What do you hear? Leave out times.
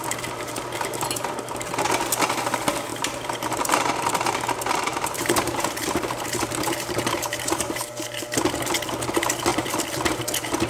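Stand mixer motor running with a steady hum, churning gelato base while liquid nitrogen is poured into its steel bowl.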